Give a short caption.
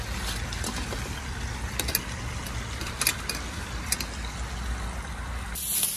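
A pot of noodles boiling on a camp stove, with a steady low rumble and light crackle.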